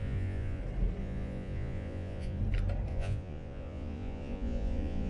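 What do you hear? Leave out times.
Riding a Trek cross bike: a steady low rumble of wind and tyre noise.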